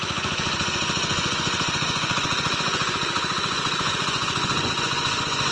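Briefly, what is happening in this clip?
Hand tractor's small engine running steadily under load as it pulls a plough through a muddy rice paddy, with a fast, even chugging.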